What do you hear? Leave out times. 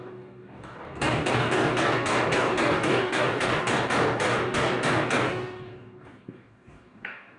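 Rubber mallet giving persuasion, driving a mounting bolt through the power steering rack mount. It strikes in a short quick run of blows.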